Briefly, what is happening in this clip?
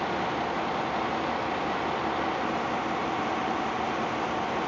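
Shuhoku Bus highway coach standing with its diesel engine idling.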